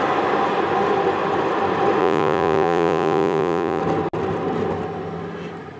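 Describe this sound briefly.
Steady road and engine noise of a car heard from inside the cabin while driving.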